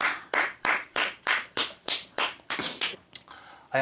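A person clapping hands at a steady pace, about three to four claps a second, stopping a little after three seconds in.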